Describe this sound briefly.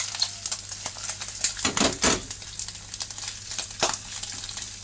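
Chicken skin sizzling and crackling as it fries and browns in a non-stick frying pan.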